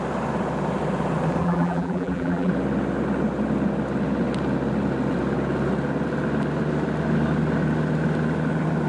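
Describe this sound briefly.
Grumman AA-5 Traveler's four-cylinder Lycoming engine and propeller heard from inside the cabin during the takeoff roll.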